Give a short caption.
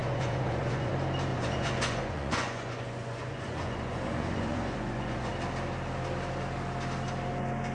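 Schäffer mini loader's engine running steadily while it drives a hydraulic TMT Flextrim 150 hedge trimmer cutting branches.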